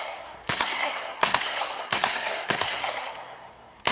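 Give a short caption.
Uzi submachine gun firing about ten single shots in three quick strings, each shot a sharp crack with a short echoing tail.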